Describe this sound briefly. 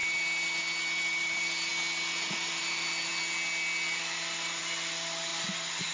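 Spindle of a DMS 5-axis CNC machining center running at speed and milling a composite part: a steady whine over a hiss of cutting, its tone shifting now and then as the tool moves along the cut.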